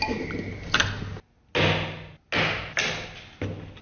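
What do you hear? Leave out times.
Steel clamping blocks and a wooden gluing jig being handled: scattered clicks and knocks.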